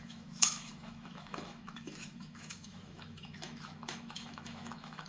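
Pet monkey chewing and biting into sweet peeled fruit: a run of small, irregular crunchy clicks, the sharpest about half a second in, over a steady low hum.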